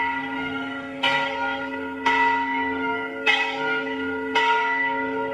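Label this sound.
church bell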